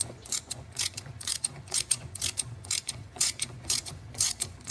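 Hand ratchet clicking steadily, about four clicks a second, as it threads the pressure-relief-valve end cap into an aluminium oil pump housing against the relief spring.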